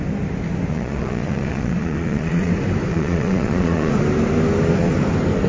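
Vehicle engine and road noise, steady and growing gradually louder, with an engine note rising in pitch in the second half.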